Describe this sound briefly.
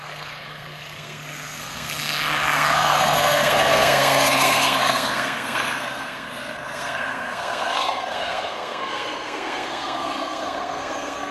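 Turbine-powered 1:5 scale RC Bell AH-1W Super Cobra model helicopter in flight: a steady high turbine whine mixed with main-rotor blade noise.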